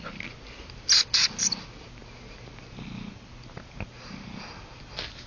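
Domestic cat purring close up, the purr swelling and easing in slow breath cycles about every second and a half. Three short noisy bursts, the loudest sound, come about a second in.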